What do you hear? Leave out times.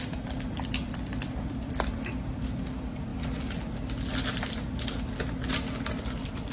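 Foil wrapper of a 2018-19 Donruss Optic basketball card pack crinkling and tearing as it is ripped open, with irregular sharp crackles.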